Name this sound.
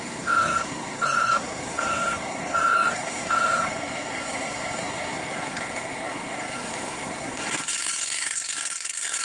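jackhammer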